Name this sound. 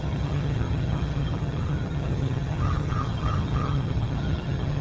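bird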